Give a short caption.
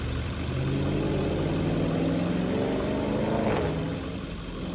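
Street traffic.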